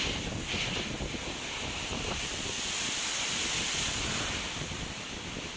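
Heavy storm surf crashing and surging against a concrete pier, under a steady hiss of spray. Strong wind buffets the microphone with a continuous low rumble.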